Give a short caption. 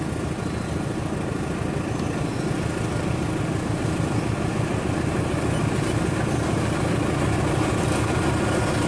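GE CC206 diesel-electric locomotive running as it hauls a passenger train across a railway bridge.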